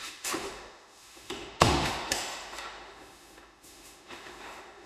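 A closet door being pushed shut with one loud thud about two seconds in, with a few lighter knocks and taps before and after it.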